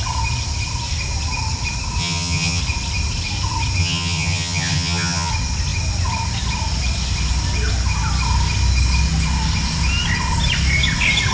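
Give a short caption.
Outdoor ambience of birds calling.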